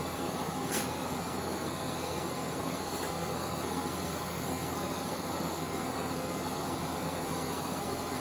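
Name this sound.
sawmill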